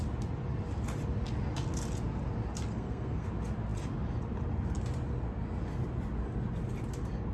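Steady low rumble of city background noise, with a scattering of light clicks and rustles as a plastic nursery pot holding a rose bush is picked up and handled.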